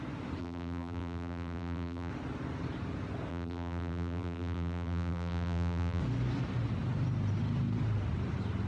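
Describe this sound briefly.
Steady rush of flowing river water.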